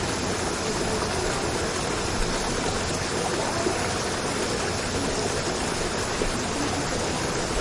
Costa Rica 9 Jungle Stream Insects
ambiance, central-america, costa-rica, field-recording, insects, jungle, nature, stream, summer, waterfall